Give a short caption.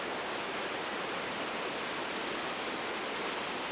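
Whitewater river rapids rushing steadily, a constant even wash of churning water.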